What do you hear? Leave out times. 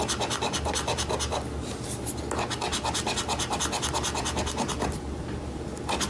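A metal coin scratching the latex coating off a paper lottery scratch-off ticket in quick, rapid strokes, in several runs broken by short pauses.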